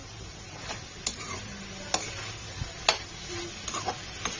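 A spoon stirring beans and potato sabzi in a pan, clicking against the pan about once a second over a faint sizzle.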